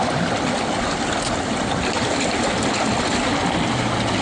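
Steady rush of a fast river flowing over rocks, an even hiss of running water, with a few faint ticks.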